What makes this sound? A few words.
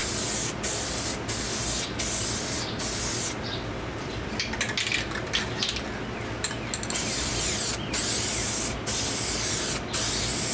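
spray paint can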